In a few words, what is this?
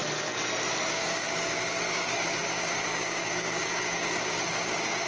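drill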